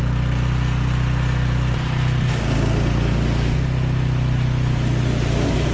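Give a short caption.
Small gasoline pressure washer engine running steadily at full throttle, with the hiss of its high-pressure water jet spraying against the excavator's steel panels.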